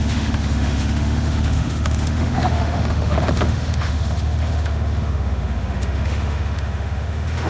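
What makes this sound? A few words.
car engine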